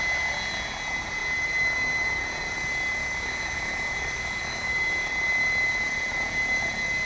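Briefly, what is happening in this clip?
Electric 700-size RC helicopter (Assault 700) in sustained flight at low head speed: steady rotor noise with a constant high-pitched whine, swelling and fading a little as it moves about.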